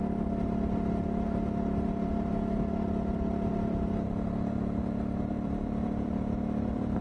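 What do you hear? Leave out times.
Honda Africa Twin 1100 DCT's parallel-twin engine running steadily at motorway cruising speed.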